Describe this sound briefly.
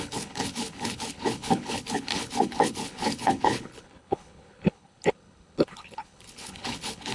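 Stone mano (metlapil) pushed back and forth over a stone metate, crushing cooked nixtamal corn kernels on the first, coarse breaking pass: a rough scraping full of small crunches.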